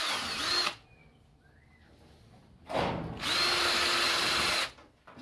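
Cordless drill spinning a wire brush against an MGB B-series engine block, scrubbing off old black paint. One burst stops about a second in. A second runs for about two seconds from near the three-second mark, its motor whine rising as it spins up and then holding steady.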